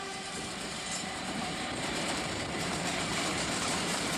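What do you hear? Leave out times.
Level-crossing warning bells ringing steadily while an EMD Class 66 (JT42CWR) diesel locomotive approaches.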